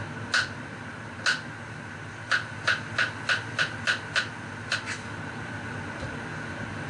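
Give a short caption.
Knife chopping on a cutting board.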